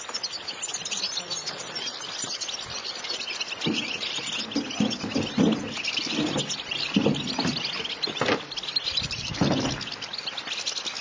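A large crowd of caged European goldfinches chirping and twittering all at once in a dense, continuous chatter. A few louder, lower sounds come through in the middle.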